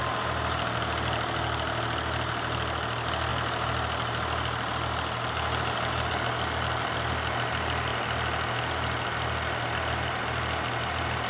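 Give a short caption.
Tractor diesel engine running a PTO-driven threshing machine, which is threshing mustard.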